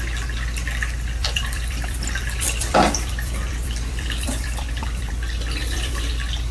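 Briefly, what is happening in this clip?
Steady low hum of room noise with a few isolated sharp clicks.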